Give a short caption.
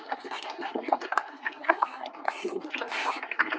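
Water splashing and sloshing close to the microphone: a dense, uneven run of small splashes with a faint steady hum beneath.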